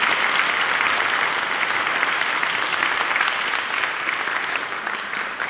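Audience applauding: dense, steady clapping that begins to die down near the end.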